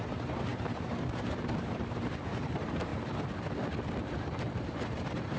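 Honda Pop 100 motorcycle's small single-cylinder engine running steadily at cruising speed, heard under heavy wind noise on the microphone, with a few light ticks.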